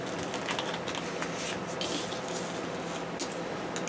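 A hand rubbing and pressing stickers flat on the paper pages of a planner: faint paper rustles and light taps, with one sharper click a little before the end.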